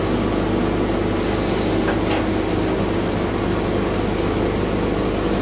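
Steady hum and rushing air of a ventilation fan, with several fixed tones in the hum.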